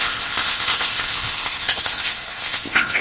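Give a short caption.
Pounded ginger, garlic and shallots with lemongrass sizzling in hot oil in a stainless steel wok, with light clicks of metal on the pan.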